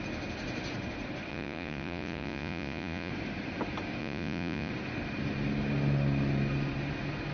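Steady engine and road noise inside a moving car's cabin, with a low hum that swells a little about five and a half seconds in.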